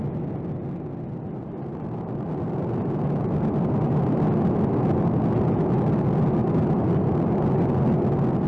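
Steady cabin noise inside a Boeing 787-9 Dreamliner in flight: the Rolls-Royce Trent 1000 engines and rushing airflow heard from a window seat behind the wing. The noise dips briefly about one and a half seconds in, then comes back up.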